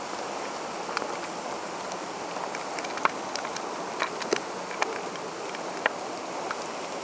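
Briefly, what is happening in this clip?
Steady rush of running water with scattered light clicks and knocks.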